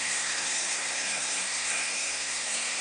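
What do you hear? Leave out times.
Table saw running with its blade cutting 10 mm plywood: a steady high whine over the rushing noise of the cut.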